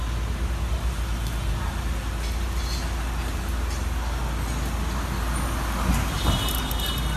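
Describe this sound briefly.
Road traffic.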